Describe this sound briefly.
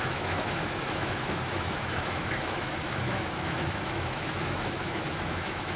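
Heavy rain pouring down steadily, an even hiss that holds at one level throughout.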